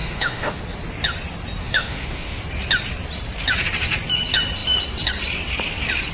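Birds calling: short, falling chirps repeated about once a second, with a brief steady whistle about four and a half seconds in.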